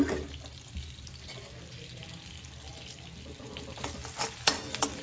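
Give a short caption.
Chopped garlic sizzling in melted butter in an aluminium kadai, a steady low hiss.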